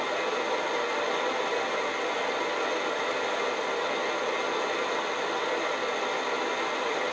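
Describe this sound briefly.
Optimus 111 paraffin stove's roarer burner running at full flame, a steady, loud roar that does not change.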